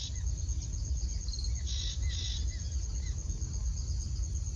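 Outdoor ambience with a steady, rapidly pulsing high insect trill and a run of short bird chirps in the middle, over a constant low rumble.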